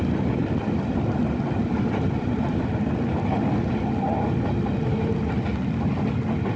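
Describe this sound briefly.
Freight train of tank wagons and flat wagons rolling past close by, the wheels clattering over the rail joints.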